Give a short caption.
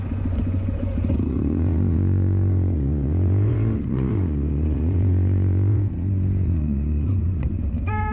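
Motorcycle engine running as the bike rides along.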